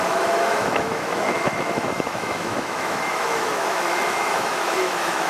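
Steady rushing outdoor noise of road traffic and wind on the microphone, with a faint steady high whine.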